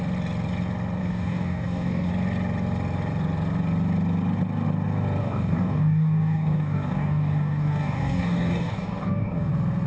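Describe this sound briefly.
Motorboat engine running steadily at speed while towing, with the rush of the churning wake.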